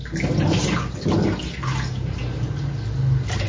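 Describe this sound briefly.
Water splashing in a steel kitchen sink as turmeric root is rinsed and handled.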